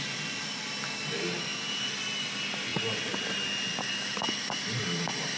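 Small electric RC helicopter flying, its motor and rotors making a steady high whine, with a handful of sharp clicks in the second half.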